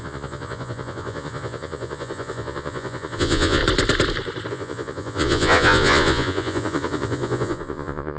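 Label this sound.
helicopter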